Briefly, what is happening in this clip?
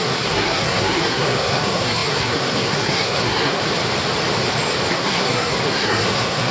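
Steady rush of flowing river water.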